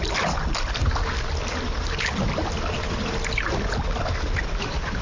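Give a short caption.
Kayak paddle strokes dipping and splashing in calm river water, with dripping between strokes.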